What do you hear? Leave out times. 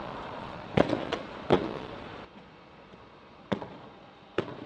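Sneakers slapping and stamping on pavement as a tricker lands flips and kicks: about a dozen sharp, irregularly spaced impacts, a few in quick succession.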